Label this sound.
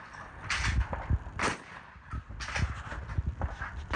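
gunshot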